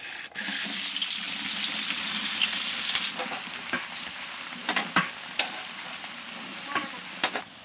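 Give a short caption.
Sliced onions frying in hot oil in a large aluminium pot.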